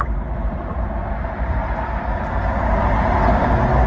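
Low, steady vehicle rumble heard from inside a car cabin, growing gradually louder.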